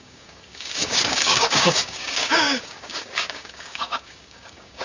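A person's loud, wavering vocal outburst lasting about two seconds, starting about a second in, followed by a few small knocks.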